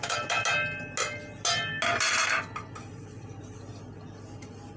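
A plate clinking and knocking against the rim of a metal cooking pot as spices are tipped off it into the lentils, several sharp taps with brief ringing in the first two and a half seconds, then only a low background hum.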